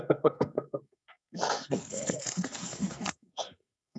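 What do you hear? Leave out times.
Several men laughing over a video call.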